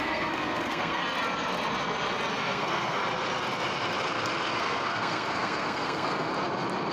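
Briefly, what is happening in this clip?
Six CASA C-101 Aviojet jet trainers of the Patrulla Águila flying past in close formation: a loud, steady rush of jet-engine noise.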